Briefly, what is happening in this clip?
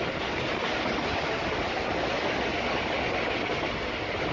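Passenger train running at speed, heard from inside a coach at the window: a steady rush and rumble of wheels on rail with clickety-clack.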